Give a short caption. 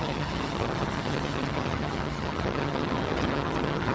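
Heavy rain pouring down steadily on a yard and a concrete driveway.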